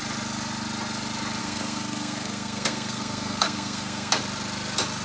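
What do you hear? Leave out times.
Small engine of a rail coach-screw driving machine running steadily.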